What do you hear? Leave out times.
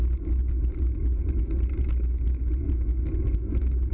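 Steady rumble of a bicycle ride: tyres rolling over brick pavers, with wind rumbling on the camera's microphone.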